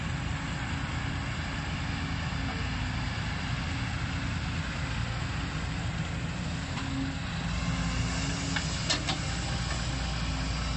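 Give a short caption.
Kobelco SK140 excavator's diesel engine running steadily under working load as it digs and swings, with a humming note that comes and goes.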